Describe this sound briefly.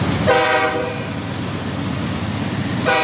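CSX freight train with GE C40-8W diesel locomotives passing close by, its horn sounding two long blasts, one short and one long.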